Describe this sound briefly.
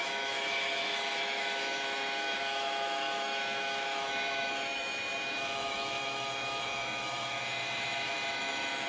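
Small submersible pump's electric motor running steadily with a humming, buzzing whine.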